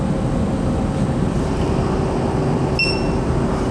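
Steady low hum of a Creality CR-10 SE 3D printer standing idle after its self-check, with a faint steady tone joining it a little under one and a half seconds in. About two and a half seconds in, the printer's touchscreen gives a single short, high beep.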